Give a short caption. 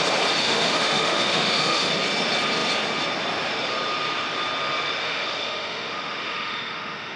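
Jet noise from military fast jets on the runway. First a twin-engine F/A-18 Hornet fades away.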